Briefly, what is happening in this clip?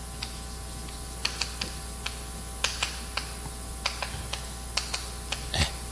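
Chalk tapping and scratching on a chalkboard as figures are written.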